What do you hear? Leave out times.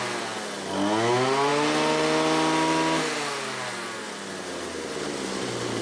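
Kawasaki TJ27 brush cutter's 27 cc two-stroke engine being revved with the throttle.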